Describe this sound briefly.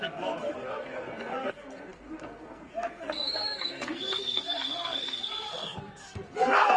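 Football players and a small crowd of spectators shouting and calling out on an open pitch.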